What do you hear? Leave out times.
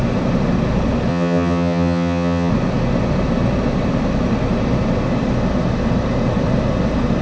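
Car engine idling steadily with the car standing still, a constant low hum heard from inside the car.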